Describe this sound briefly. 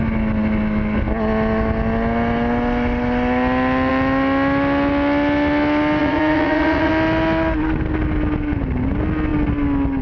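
Sport motorcycle engine under hard acceleration, heard from the bike itself.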